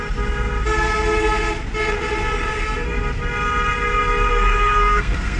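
Several vehicle horns honking in long, overlapping blasts of different pitches in heavy road traffic, over the low rumble of the car, heard from inside the car's cabin. The horns stop about five seconds in.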